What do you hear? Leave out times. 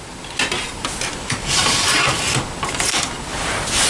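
Clicks and rubbing of plastic as a DVD is handled and fitted onto the open tray of a slim laptop DVD drive, with scattered sharp clicks from the disc and tray.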